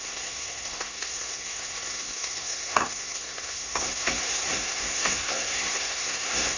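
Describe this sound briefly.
Chopped red onion sizzling in hot oil in a stainless steel pan.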